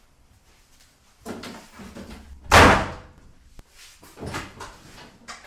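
A door slams shut with one loud bang a little before halfway through. Shuffling and rustling movement comes before and after it.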